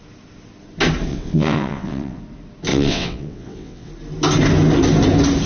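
Lift car arriving at a floor. Two sharp clunks come about half a second in, and another about two and a half seconds in. Near the end comes a longer, louder rumbling slide, which is the automatic stainless steel sliding doors opening.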